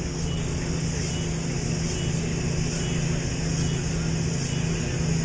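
Steady low engine drone that holds one pitch, over a constant hiss.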